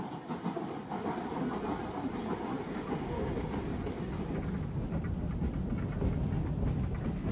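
Train running on rails, wheels clattering over the track with a low rumble that builds from about one and a half seconds in.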